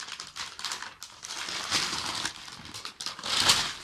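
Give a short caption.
Paper being handled: rustling and light irregular clicks and scratches.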